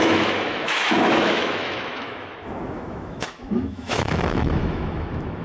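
Loud weapons fire echoing in a ruined street: two heavy blasts about a second apart, each trailing off in a long rumbling decay, then two sharp cracks a little past the middle, followed by a fading echo.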